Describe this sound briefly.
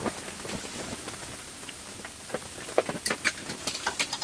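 Falling snow pattering and hissing steadily against the microphone and gear during a snowstorm.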